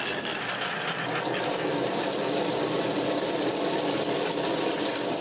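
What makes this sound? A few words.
marbles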